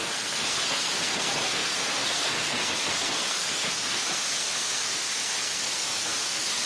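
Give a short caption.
Loud, steady hissing rush of noise that does not change, with no engine note or voice standing out of it.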